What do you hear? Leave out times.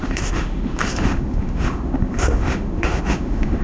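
Close-miked chewing and crunching of food, a steady run of small irregular crackles and clicks from the bites.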